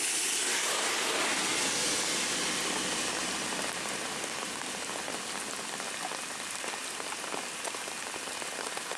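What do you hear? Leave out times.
Steady heavy rain falling on a road and foliage.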